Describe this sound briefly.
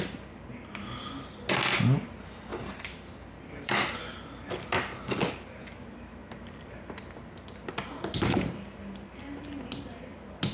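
Irregular sharp metallic clicks, taps and clatters from a brass lock cylinder being handled with a steel pick and a pair of multi-tool pliers while it is taken apart.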